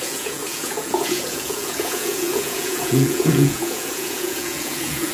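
Water running from a bathroom sink tap into the basin, steady, with louder splashing about three seconds in.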